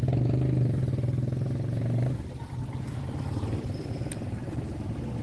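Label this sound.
motorcycle engine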